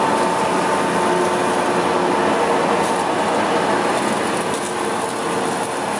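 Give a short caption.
Blanchard #27-48 vertical-spindle rotary surface grinder running under power, a loud steady mechanical noise with a faint held whine, with coolant splashing into its tank.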